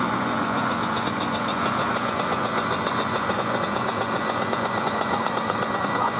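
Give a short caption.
ATV engine held at high revs during a burnout, its rear tyres spinning in place on grass. The engine runs steadily.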